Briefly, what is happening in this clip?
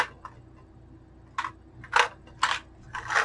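A hand-worked 3D-printed plastic AR-15 speed loader sitting on a rifle magazine, with cartridges dropped into it and the plunger pushed. It makes about half a dozen short, sharp clicks and clatters of plastic and brass, spaced irregularly.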